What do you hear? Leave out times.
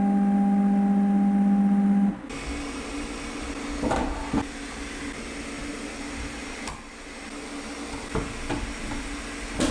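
Creality K1C 3D printer running a print: its stepper motors give a steady hum-like whine over the fans.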